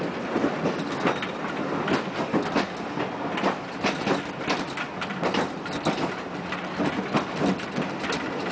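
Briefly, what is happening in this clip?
A Blue Mountains Scenic Railway car rattles and clatters steadily as it runs down the steep incline. The rush of track noise is crowded with quick clicks and knocks.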